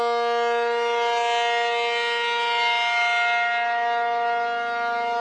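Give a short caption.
American Signal T-135AC rotating outdoor warning siren sounding its steady alert tone.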